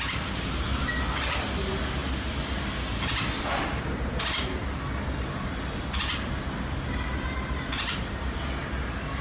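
Birds giving short, harsh calls every second or two, coming closer together near the end, over a faint hiss that drops away about three and a half seconds in.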